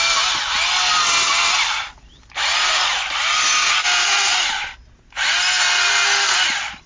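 Battery-powered Stihl chainsaw cutting into a wooden log in three runs of about two and a half seconds each, the saw going fully quiet between them. The cuts are angled into the bottom of the log to round it off.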